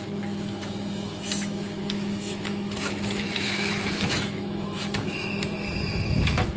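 Plastic clicks, knocks and rubbing from a Xerox WorkCentre IBT (intermediate transfer) belt unit being handled just after it is pulled out of the copier, over a steady low hum. A heavier knock comes near the end.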